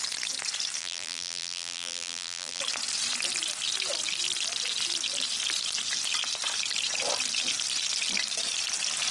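Chopped onions sizzling and crackling in hot oil in an aluminium karahi, a steady dense sizzle.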